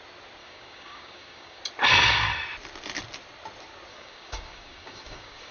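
Steady rush of a mountain stream. A little over one and a half seconds in comes a sudden loud scraping rush lasting about half a second, then scattered clicks and a couple of low thumps from handled objects.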